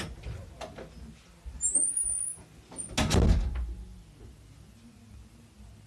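Footsteps and a room door being opened, with a brief high squeak about two seconds in, then the door shut with a loud bang a little after three seconds in.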